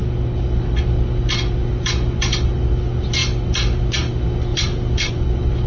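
About a dozen short, sharp clicks at uneven intervals as metal parts of a heat press's hat attachment are handled and wing nuts are tightened onto their screws, over a steady low hum.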